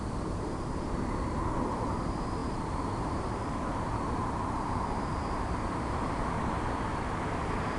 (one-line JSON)
{"title": "ул. Парижской Коммуны, Барнаул, Алтайский край, Россия - Night cicadas", "date": "2018-07-26 02:00:00", "description": "Recorded at 2:00 AM at the old railroad tracks. Cicadas (jr something similar) singing, distant cars passing by, ambient sounds.", "latitude": "53.36", "longitude": "83.78", "altitude": "189", "timezone": "Asia/Barnaul"}